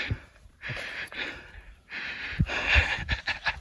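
A man breathing hard: a run of quick, hissy breaths in and out, roughly one a second, with short pauses between.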